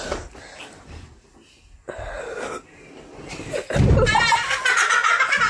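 A loud thump about four seconds in, followed at once by a child's high-pitched wailing cry.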